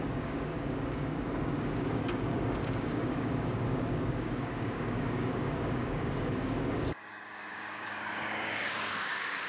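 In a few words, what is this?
vehicle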